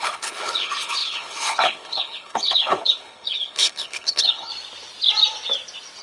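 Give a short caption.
Birds chirping over and over in the background, with scattered knocks and clicks of wooden boards being handled and screwed together.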